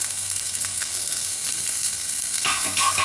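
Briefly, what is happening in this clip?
Onion, carrot and green bell pepper frying in oil in a metal pan, sizzling, while a slotted metal spatula stirs them, scraping and clicking against the pan.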